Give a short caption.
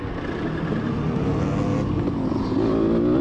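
Honda CR250's single-cylinder two-stroke engine heard on board at race pace, revving hard and repeatedly climbing and falling in pitch through the gears.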